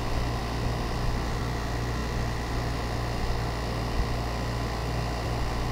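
Steady low hum with a faint, even hiss underneath: background room noise.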